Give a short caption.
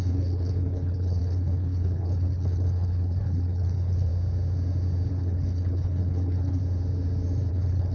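Steady low cabin rumble of an Embraer E195 climbing out, heard beside its GE CF34-10E turbofan engine, the engine noise and rushing airflow merged into one even drone.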